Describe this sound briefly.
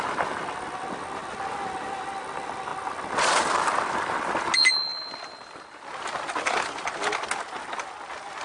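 Riding noise of a RadRover fat-tyre electric bike rolling fast over a dirt trail, heard from a camera mounted on the bike: a steady rushing noise that builds and eases.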